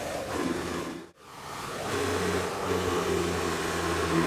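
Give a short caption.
Pressure washer running steadily under load, driving a rotary surface cleaner that sprays jets of water across roof tiles: a constant drone with a hiss of spray.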